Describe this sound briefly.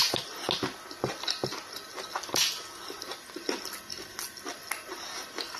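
Close-up wet chewing and biting of meat off a large bone coated in egusi soup, with mouth smacks and clicks.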